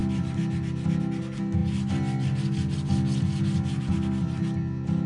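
Yellow chalk scribbling on painted paper: rapid, scratchy back-and-forth rubbing strokes.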